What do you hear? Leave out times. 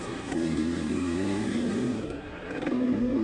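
KTM dirt bike engine revving under load on a rocky climb, the revs repeatedly dropping and picking up again as the throttle is eased and opened.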